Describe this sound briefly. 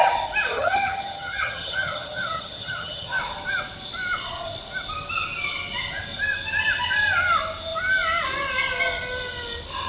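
A chorus of canines yipping and howling: many short rising-and-falling calls overlapping.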